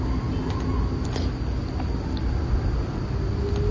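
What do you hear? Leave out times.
Small scissors snipping a thin paper napkin: a few faint, scattered snips over a low steady room hum.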